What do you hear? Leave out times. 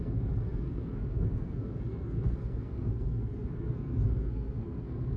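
Car driving at a steady road speed: a continuous low rumble of road and engine noise that holds even throughout.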